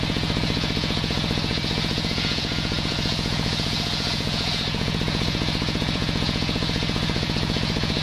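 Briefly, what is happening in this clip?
Table-mounted circular saw ripping sengon wood into battens: a steady machine drone under the blade's high cutting whine, which eases briefly a few times between passes.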